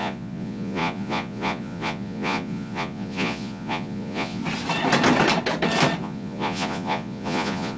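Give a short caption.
Inkjet all-in-one printer printing: a long, dense run of mechanical clicks and whirs from the print carriage and paper feed, in surges.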